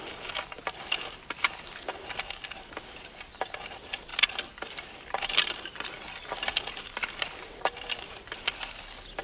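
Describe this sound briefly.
Oscillating stirrup hoe blade scraping through dry, cloddy soil between rows of maize seedlings.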